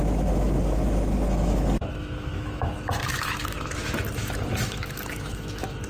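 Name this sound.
simmering pan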